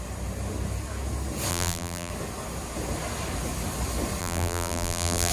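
Steam locomotive 3801 running with a steady low rumble, and hissing steam: a short burst a little under two seconds in, and a longer, louder hiss near the end.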